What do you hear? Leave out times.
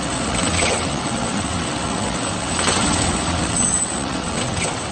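Twin-shaft shredder's interlocking cutter discs turning and breaking up material fed into them, over a steady motor hum.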